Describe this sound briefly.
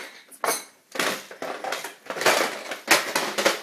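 Plastic high chair tray clattering and knocking as a toddler handles it on a wooden floor and bangs it against the high chair.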